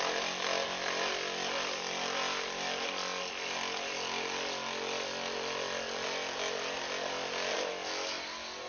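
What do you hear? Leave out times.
Handheld percussion massage gun running steadily, a continuous motor hum with a rapid hammering as its head is pressed into the hip muscles.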